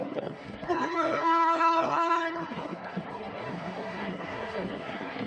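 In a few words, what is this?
ship horn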